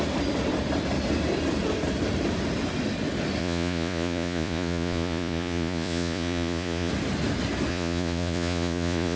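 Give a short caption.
A long freight train's cars rolling steadily past at close range: a continuous low rumble of steel wheels on rail, with the clickety-clack of wheels crossing rail joints and switch points.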